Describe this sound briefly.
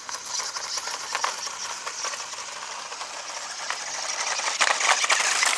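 Toy-grade RC off-road buggy driving over gravel: its small electric motor whines, the pitch rising and falling with the throttle, while the tyres crunch and kick up loose stones in a steady clatter of small clicks.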